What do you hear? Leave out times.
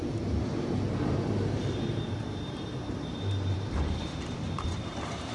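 A heavy scrap-metal shearing machine running with a steady low hum, with metal scrap clanking and scraping.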